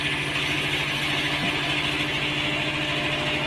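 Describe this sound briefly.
Electric, belt-driven wood thickness planer running steadily with a high whine, planing red meranti boards as they are fed through.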